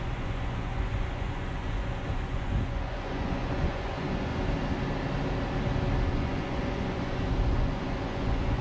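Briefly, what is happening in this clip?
Steady street traffic noise, a low rumble of road vehicles that swells a little from time to time.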